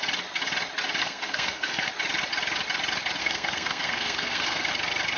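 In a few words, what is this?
tractor engine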